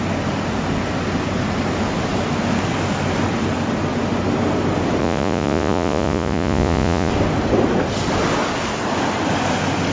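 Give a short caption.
Heavy ocean swell surging and breaking in a harbour channel: a steady rush of surf with wind buffeting the microphone.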